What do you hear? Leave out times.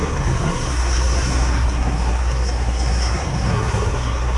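Mokai motorized kayak's engine running under way through a prototype ES-kape 2.0 muffler.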